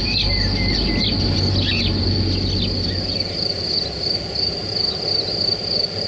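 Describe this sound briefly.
Steady, high-pitched pulsing chirr of insects such as crickets in the grass.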